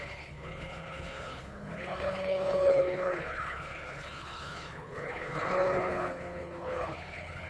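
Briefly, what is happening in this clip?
A flock of ewes and lambs bleating over one another, call after call with hardly a break.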